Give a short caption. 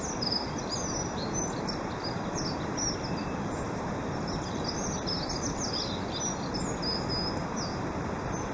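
Many small birds chirping and twittering throughout, over a steady even background hiss.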